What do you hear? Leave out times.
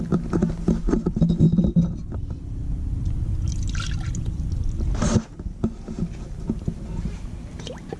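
Water sloshing and pouring as a bamboo tube is dipped into a clay pot of water and filled, among many short knocks and clicks from handling.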